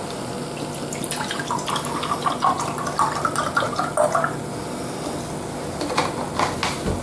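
Vegetable juice poured from a plastic bottle into a drinking glass: faint glugging and splashing for about three seconds, starting about one and a half seconds in, followed by a few light clicks near the end.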